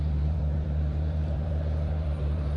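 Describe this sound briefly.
Road train's diesel engine droning steadily with a faint high whine as it approaches.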